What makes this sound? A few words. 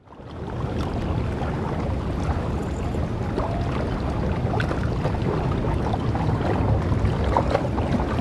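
ambient noise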